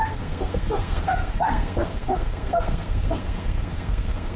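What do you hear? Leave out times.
Three-week-old puppies whimpering: many short, high squeaks and whines, some falling in pitch, over a low steady hum.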